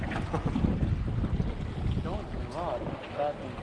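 Wind buffeting the microphone, a steady low rumble, on an open boat at sea, with a few short snatches of voices in the second half.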